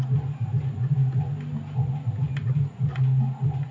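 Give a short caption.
A low, steady hum that wavers in strength, with a few faint ticks.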